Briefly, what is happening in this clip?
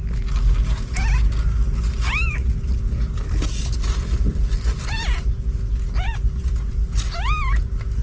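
Newborn kittens mewing: about eight short, high-pitched cries scattered through, over a steady low background rumble.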